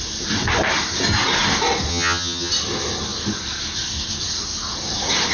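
Small dogs play-wrestling on a rug: faint scuffling, with a couple of short sharp sounds a little under a second in.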